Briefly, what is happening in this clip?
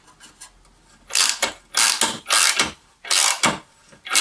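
Ratchet wrench clicking in about six short bursts as it winds down the bolt of a homemade stud extractor, tightening it against a seized exhaust manifold flange stud to press the stud out.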